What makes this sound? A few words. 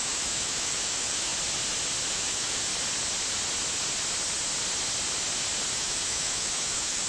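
rocket belt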